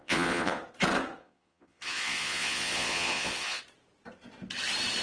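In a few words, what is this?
cordless drill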